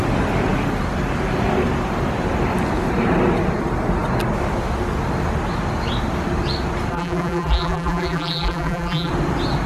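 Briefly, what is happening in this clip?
Steady low traffic rumble with small birds chirping in short high notes.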